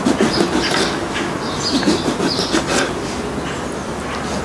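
Kitchen knife slicing an aubergine into rounds on a wooden chopping board: a run of soft, irregular cuts and taps of the blade reaching the board.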